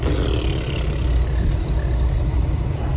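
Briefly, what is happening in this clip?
Semi truck's diesel engine running, a steady low rumble heard inside the cab.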